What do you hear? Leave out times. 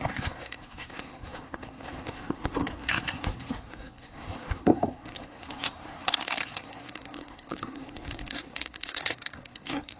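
Crinkling and tearing of aluminium foil and of the foil wrapper of an Esbit solid fuel tablet being opened by hand. Scattered clicks and light knocks come from the small metal stove stand being handled on the wooden table.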